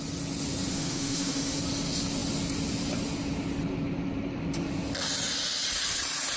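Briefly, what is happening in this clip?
CNC plasma cutting table torch working on 20 mm steel plate.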